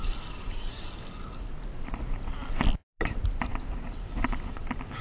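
Fishing reel's drag screaming as a fish strips line off it: a steady high buzz for about three seconds that cuts off suddenly. Then scattered clicks and knocks follow.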